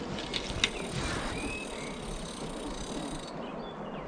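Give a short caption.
Steady, low outdoor background noise.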